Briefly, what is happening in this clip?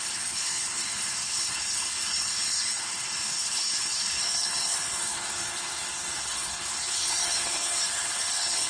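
Oster Classic 76 electric hair clipper with a size 1A detachable blade running steadily while it cuts hair up against the grain around the ear: a continuous motor hum and buzz mixed with the hiss of the blade through short hair.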